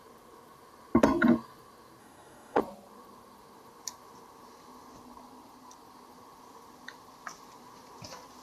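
A quick cluster of sharp knocks about a second in, then a single loud click, followed by faint scattered ticks over a low steady hum.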